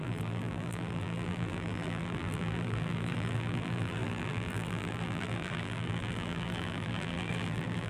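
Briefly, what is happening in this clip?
Airliner jet engine noise.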